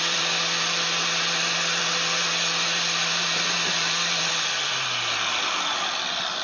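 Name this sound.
angle grinder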